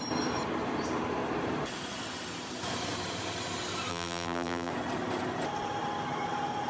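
Vertical lathe turning a large gear blank, the cutting tool shearing off long curling chips over a steady machine hum and grinding noise. The sound shifts abruptly several times.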